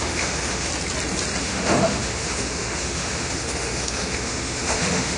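Steady rushing noise of wind and water on the open deck of a fishing boat at sea, with fine crackle throughout, briefly louder about one and a half seconds in.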